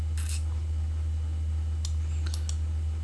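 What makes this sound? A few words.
computer mouse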